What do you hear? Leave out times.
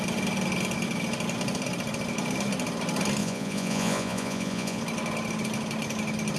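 26cc Zenoah two-stroke petrol engine on a large radio-control model aircraft, on its first run.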